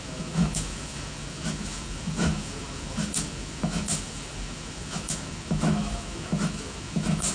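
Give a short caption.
Wax crayon writing on a paper card laid on a wooden table: a series of short, separate scratchy strokes as a character is drawn stroke by stroke.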